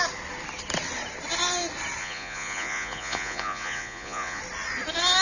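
Goats bleating: a long bleat trails off just after the start, a short bleat follows about a second in, and near the end comes another long, wavering bleat.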